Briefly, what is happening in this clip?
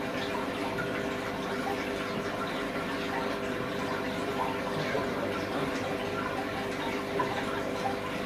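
Aquarium water trickling and dripping steadily over a faint, steady hum.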